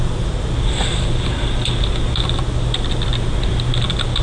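Typing on a computer keyboard: scattered key clicks from about two seconds in, then a quick run of them near the end, over a steady low hum.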